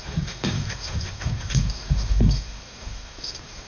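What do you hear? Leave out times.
Large tailor's shears snipping through embroidered dress fabric: faint irregular blade clicks and cloth scraping on the cutting table.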